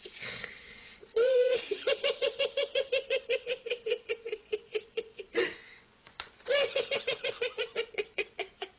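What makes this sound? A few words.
laughter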